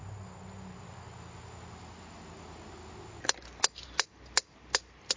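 Hand hammer striking a rock, splitting stone to look for fossils: six sharp metal-on-stone blows, about three a second, starting a little past halfway. Before them only a faint steady background hiss with a thin high tone.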